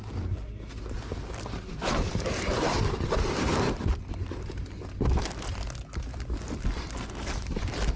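Crinkling and rustling as things are rummaged through in a storage bin, with one sharp knock about four and a half seconds in.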